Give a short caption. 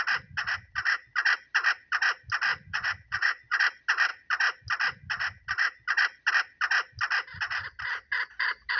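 Female chukar partridge calling.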